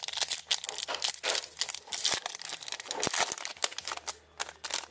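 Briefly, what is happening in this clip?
Foil wrapper of a hockey card pack being torn open and crinkled by hand.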